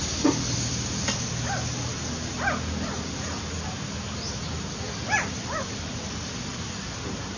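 Newborn puppies giving a handful of short, high squeaks and whimpers while they nurse, over a steady low hum.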